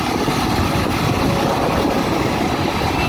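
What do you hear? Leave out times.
Diesel engine of a Hidromek HMK310 tracked excavator running at working revs as it digs and loads a dump truck.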